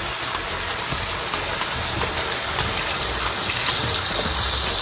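Vegetable broth pouring steadily from a carton into a pot of browned beef ribs, a continuous trickle and splash of liquid.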